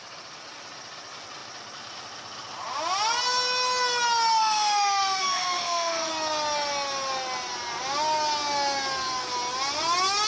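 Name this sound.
siren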